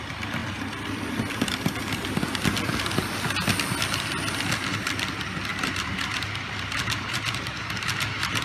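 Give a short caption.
Märklin H0 model freight train running on metal M-Track, its wheels rumbling with many sharp clicks over the rails.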